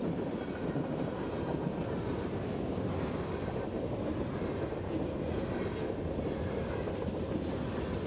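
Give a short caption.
Freight train cars rolling past on the track.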